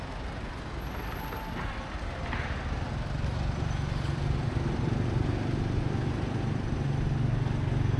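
A motor vehicle's engine running close by, a low rumble that grows louder from about halfway through.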